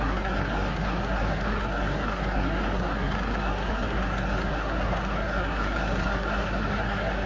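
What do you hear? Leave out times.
Steady engine drone and road noise of a vehicle cruising at motorway speed, picked up by a camera mounted on the vehicle. A constant high-pitched whine runs over it, with no change in speed or pitch.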